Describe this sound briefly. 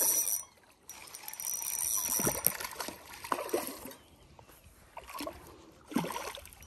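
Hooked trout splashing and thrashing at the water's surface during the fight, in irregular bursts.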